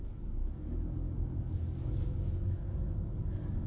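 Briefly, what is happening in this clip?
Car cabin noise while driving.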